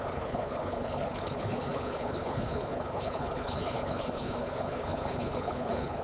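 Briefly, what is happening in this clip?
A vehicle engine idling steadily as a low, even hum.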